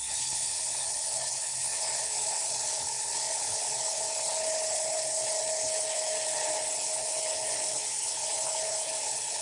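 Bench grinder running with a thin rusty rod, spun in a Bosch cordless drill, held against its wheel: a steady grinding hiss over the motors' whine as the rust is taken off the rod.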